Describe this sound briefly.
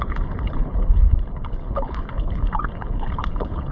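Shallow reef water heard from under the surface: a steady low rumble of surging water, sprinkled with many sharp clicks and crackles.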